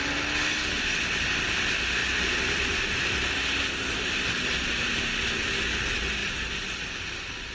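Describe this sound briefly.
Wind rushing over a helmet-mounted camera on a Ducati Multistrada 620, swelling and fading with road speed, over the bike's air-cooled L-twin engine.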